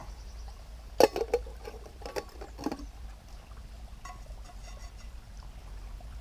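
Metal camp cookware clanking: a non-stick frying pan rings as it knocks against the pot, followed by a few short knocks and scrapes as the pan is tipped and emptied into the pot, then faint taps.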